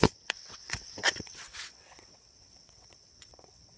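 A few sharp knocks and rustles in the first second and a half, the loudest about a quarter-second in, then quieter rustling, over a steady high chirring of insects.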